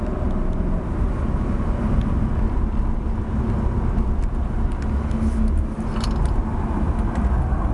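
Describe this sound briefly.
Dodge Charger SRT's V8 engine heard from inside the cabin under hard track driving, a loud, steady low drone whose pitch falls and rises as the car slows for a corner and accelerates out again.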